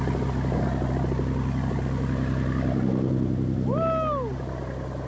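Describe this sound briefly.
A boat's engine running steadily with a constant low hum, over the rush of water churning along the hull and in the wake.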